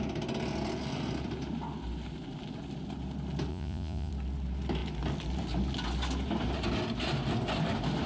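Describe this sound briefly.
Hyundai crawler excavator's diesel engine running steadily under load as it digs rocky red earth.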